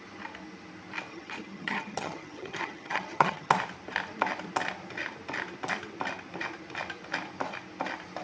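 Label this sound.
tapping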